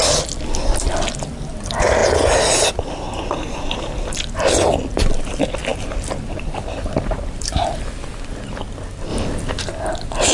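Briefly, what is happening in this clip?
Close-up eating sounds: chewing and biting into buffalo meat curry and rice, with irregular crunchy clicks and wet squelches as rice is mixed by hand on a steel plate.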